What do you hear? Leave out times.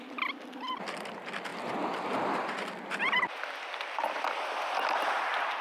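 Birds chirping in short, scattered calls over a steady hiss of forest ambience.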